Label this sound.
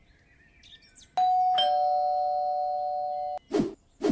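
doorbell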